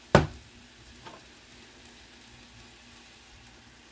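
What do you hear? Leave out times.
Chicken frying in a cast-iron skillet with a steady sizzle, while red potatoes are mashed in a pot beside it: a scattering of sharp knocks of the potato masher against the pot.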